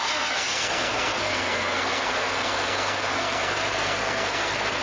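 Nissan twin-cam 16-valve four-cylinder engine idling steadily with an even hiss, heard close in the open engine bay. It is warming up from cold so the thermostat opens and air can bleed out of the cooling system.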